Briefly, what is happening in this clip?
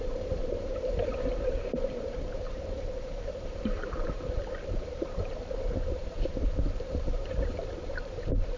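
Muffled sound picked up by a camera held underwater: a steady faint hum over a low rumble of water, with scattered clicks and knocks.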